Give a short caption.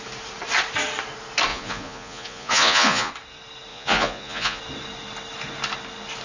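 Metal hand tools clinking and clanking in short sharp knocks against metal.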